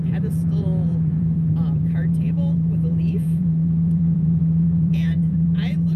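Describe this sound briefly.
Inside a moving car: a steady low hum of engine and road noise in the cabin, under a woman talking.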